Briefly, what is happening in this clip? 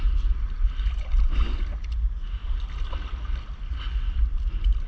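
Water lapping and splashing around a stand-up paddleboard on the sea, over a steady low wind rumble on the microphone.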